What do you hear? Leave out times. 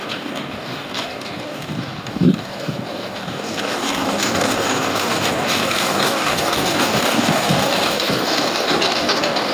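G-scale garden-railway train, a battery-powered Salem loco hauling LGB wagons, running over the track with a steady rattle of wheels on rail.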